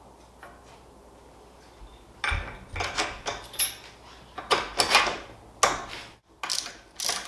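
A steel bolt clinks into a bracket, then a socket ratchet clicks in short back-and-forth strokes, two or three a second, as the bolt is run down against a wrench-held nut.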